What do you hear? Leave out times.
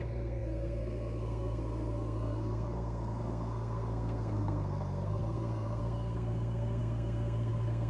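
Heavy diesel engines of earthmoving vehicles running.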